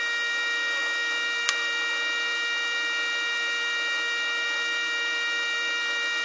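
Steady electrical hum with several high whining tones over a faint hiss, broken once by a single sharp click a little under one and a half seconds in.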